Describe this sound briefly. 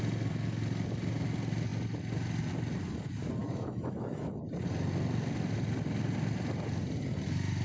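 Motorcycle engine running steadily while riding, its low note stronger in stretches, under a constant rush of wind and road noise.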